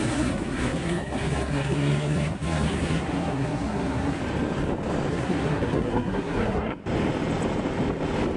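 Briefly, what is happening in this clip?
Wind rushing over the microphone and road noise from a moving motor scooter in traffic, with the scooter's engine hum underneath.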